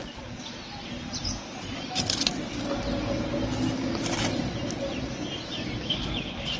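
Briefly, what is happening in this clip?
Domestic hens and a rooster, softly clucking and murmuring in short low calls.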